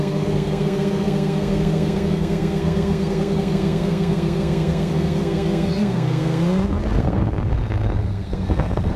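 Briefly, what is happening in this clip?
Quadcopter drone's electric motors and propellers buzzing steadily in flight.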